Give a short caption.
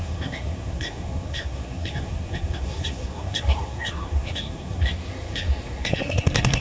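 Bush ambience.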